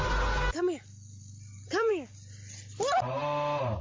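A White's tree frog giving three short squawking calls about a second apart, each rising and then falling in pitch.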